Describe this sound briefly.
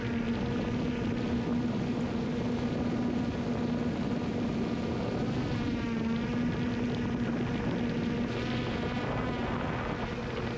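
Traxxas Aton quadcopter's electric motors and propellers whining steadily, heard close up from the drone's own camera, with the pitch wavering briefly a few times as the drone changes speed.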